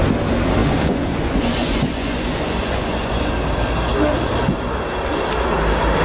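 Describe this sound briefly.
Three coupled Class 321 electric multiple units running into the platform and slowing to a stop.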